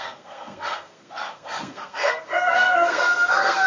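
Rooster crowing once, a long held call in the second half, after a few soft rustles in the straw.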